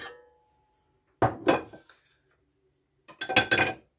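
Kitchen utensils and cookware knocking and clinking as they are handled and set down, in three short clusters: one right at the start with a brief ringing tone, one about one and a half seconds in, and one near the end.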